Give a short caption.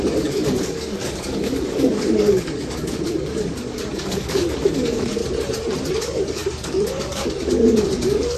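Several Buchón Gaditano pouter pigeons cooing continuously, their low, wavering coos overlapping, over a steady low hum.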